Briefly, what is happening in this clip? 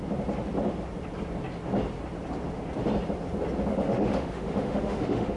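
Running noise of a JR 381 series limited-express electric train at speed, heard inside the car: a steady rumble and low hum.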